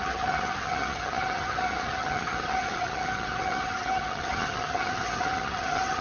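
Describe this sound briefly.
Shizuoka Railway 1000 series chopper-controlled electric train pulling out: a steady high electrical tone.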